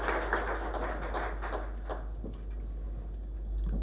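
Audience applauding after a talk; the clapping dies away about halfway through, leaving a steady low hum.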